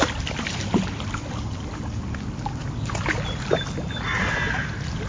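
Water splashing and sloshing at the lake edge as a hooked carp is drawn into a landing net, with a few small sharp knocks.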